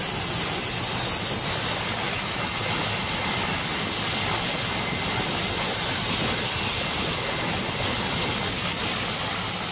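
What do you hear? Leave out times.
MQ-8B Fire Scout unmanned helicopter's turboshaft engine and rotor running steadily, with a thin high whine.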